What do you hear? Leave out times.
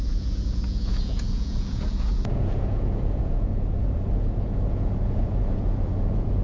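Truck engine running, heard from inside the cab as a steady low rumble.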